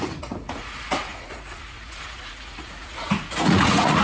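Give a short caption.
Knocks, clicks and scrapes of a person climbing onto a wooden chair and shifting things on top of a tall kitchen cabinet.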